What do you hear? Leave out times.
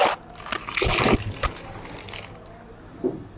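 Cardboard packaging torn and crumpled by hand, in several short crinkling, crunching bursts.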